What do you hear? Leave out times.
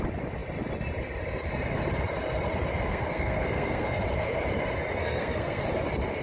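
Container wagons of a Pacific National intermodal freight train rolling past: a steady rumble of wheels on rail, with a constant high whine running through it and a few sharp clicks.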